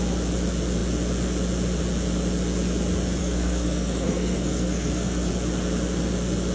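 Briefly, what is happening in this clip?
Steady hum and hiss of a large legislative chamber's room tone held in silence.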